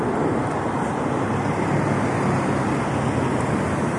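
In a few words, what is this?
traffic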